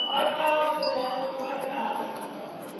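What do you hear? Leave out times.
Indistinct voices calling out across a large, echoing gymnasium during a basketball game.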